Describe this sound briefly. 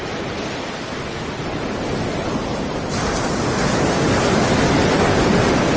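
Caribbean Sea surf breaking on a sandy beach.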